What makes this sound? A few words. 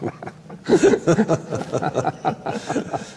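laughter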